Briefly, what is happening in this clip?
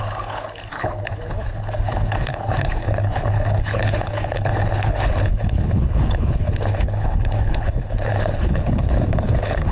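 Mountain bike ridden fast down a dirt trail: a constant wind rumble on the camera microphone with the tyres rolling over the dirt and many small knocks and rattles from the bike over bumps.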